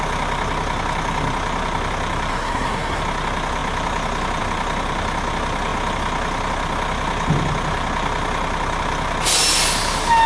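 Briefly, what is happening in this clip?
Garbage truck running with a steady whine as it tips its load of trash out onto the floor.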